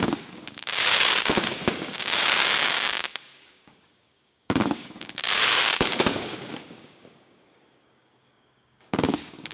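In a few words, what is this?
fireworks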